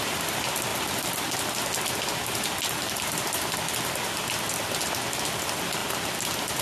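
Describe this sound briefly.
Steady rain falling on plant leaves: an even hiss, dotted all through with sharp ticks of single drops hitting leaves close by.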